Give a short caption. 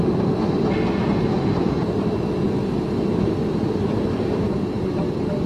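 Steady machine noise, a low hum and rumble with a faint high whine, from a metal FDM 3D printer running in a workshop hall.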